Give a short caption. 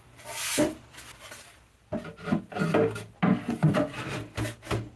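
Metal bench plane taking repeated rasping strokes along the edge of a dovetailed wooden tray. Later come sharper wooden knocks and rubbing as the tray is set into the chest for fitting.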